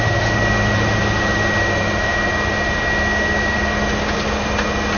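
RV roof vent fan (Fan-Tastic Vent) running: a steady whir with a low hum and a thin, constant high whine.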